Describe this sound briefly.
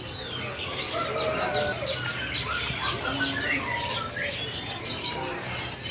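Many small caged finches and other songbirds chirping and twittering over one another in a dense, steady chorus of short high calls.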